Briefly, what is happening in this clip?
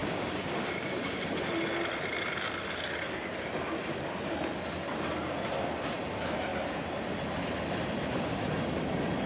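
Freight cars of a Union Pacific train rolling past close by: a steady, loud noise of steel wheels on rail, with many quick clicks of the wheels passing over the rail.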